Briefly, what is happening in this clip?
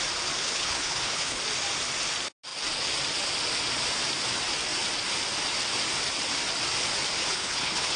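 Heavy rain pouring down in a loud, steady hiss.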